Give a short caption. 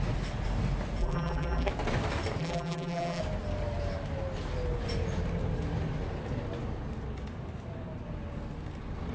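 Scania CN230UB single-decker bus heard from inside the passenger saloon while under way: the diesel engine and driveline drone.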